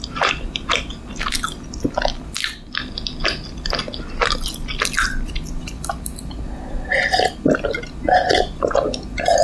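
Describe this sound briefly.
Close-miked chewing of a soft lemon-filled doughnut dusted with powdered sugar: a steady run of wet, sticky mouth clicks and smacks.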